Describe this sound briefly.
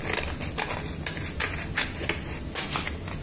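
Scissors snipping through folded paper in short, irregular cuts, with the paper rustling as it is turned.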